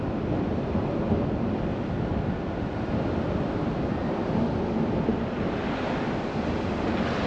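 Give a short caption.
A car driving on a paved road: steady tyre and road noise.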